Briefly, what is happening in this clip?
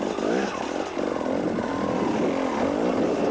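Off-road enduro motorcycle engine heard from on board, revving up and down unevenly as the rider works the throttle, its pitch rising and falling again and again.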